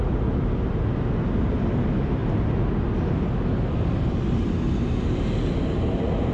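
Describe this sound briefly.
Automatic car wash tunnel equipment running around the car, heard from inside the cabin: a steady, loud rushing rumble, heaviest in the low range.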